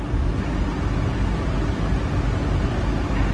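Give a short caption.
Sightseeing cruise boat under way.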